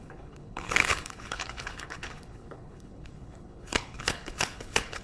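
Tarot deck being shuffled by hand: a rustling burst of cards about a second in, then a quick run of card snaps and clicks near the end.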